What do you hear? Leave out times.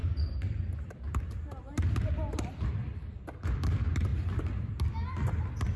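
Basketballs being passed, bounced and caught on a hardwood gym floor: an irregular run of sharp smacks and bounces, with voices in the background.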